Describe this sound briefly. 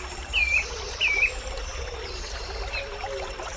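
Forest ambience: birds calling in runs of four or five short whistled notes, several times, with high buzzing trills. A faint trickle of creek water runs beneath.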